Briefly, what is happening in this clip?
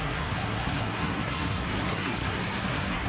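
Steady rumble of road traffic.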